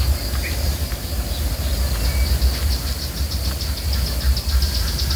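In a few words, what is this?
insect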